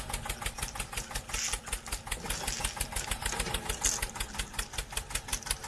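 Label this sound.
tractor engine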